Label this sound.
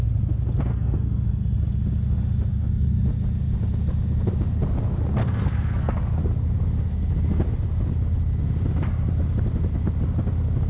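motorcycle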